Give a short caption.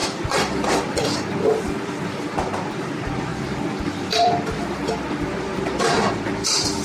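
A steel ladle clinking and scraping against a steel pan and a large steel platter as chicken gravy is spooned onto rice. Irregular metallic clinks, a few of them ringing briefly, come over a steady background hum.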